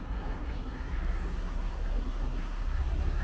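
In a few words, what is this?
road traffic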